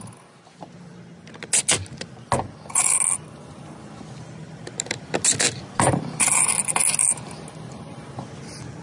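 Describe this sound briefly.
Scattered short metallic clinks and rattles of small self-tapping screws being handled, with brief runs of a cordless DeWalt driver setting the screws into a plastic bumper piece.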